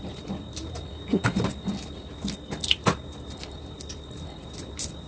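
Raw shrimp being peeled by hand: irregular small clicks and crackles as the shells are pulled off, some sharper snaps among them.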